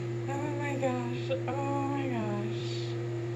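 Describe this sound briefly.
A steady low mechanical hum throughout.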